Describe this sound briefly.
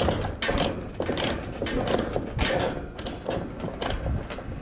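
Steel ratchet binder being cranked to tighten a load chain: the pawl clicks in quick repeated strokes, mixed with steel chain links clanking.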